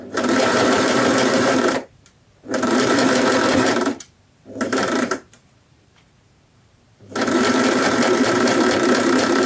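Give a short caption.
Domestic electric sewing machine stitching a patchwork seam in five stop-and-start bursts.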